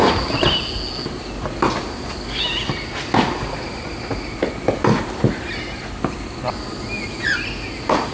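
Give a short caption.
Tennis ball struck by racquets during a serve and rallies.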